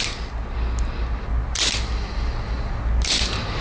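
Hand-held spring-loaded chiropractic adjusting instrument firing against the side of the foot. It gives three sharp clicks: one at the start, one about two seconds in and one a second and a half later.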